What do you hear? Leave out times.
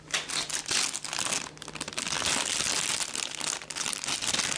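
Clear plastic packaging bags crinkling and rustling as they are handled and pulled open, in bursts with a few short pauses.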